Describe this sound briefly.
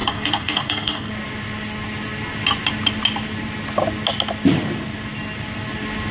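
Small metal parts and tools being handled, giving irregular bursts of light clicks and clinks, some with a brief metallic ring, over a steady low hum.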